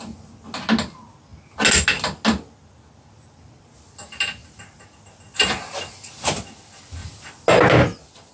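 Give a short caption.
Small metal-on-metal clicks and ticks of a spanner working a crank extractor at a bicycle bottom bracket to pull a crank arm off its axle, with three louder knocks spread through.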